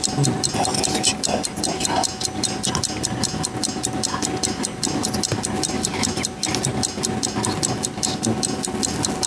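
Quiz-show countdown clock ticking, about four even ticks a second, marking the team's thinking time as it runs down.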